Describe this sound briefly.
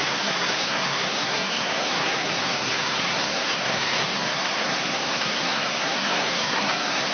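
Steady rain falling: a dense, even hiss of drops that holds level without breaks.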